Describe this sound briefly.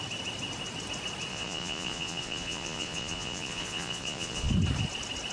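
Insects making a steady high-pitched drone.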